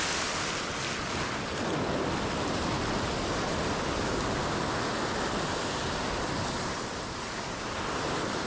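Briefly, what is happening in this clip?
Ocean surf breaking and washing over a rock ledge, a steady loud rush that rises and falls in surges, with wind buffeting the microphone.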